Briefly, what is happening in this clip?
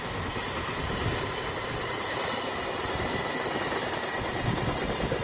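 EF210 electric freight locomotive and its container wagons passing.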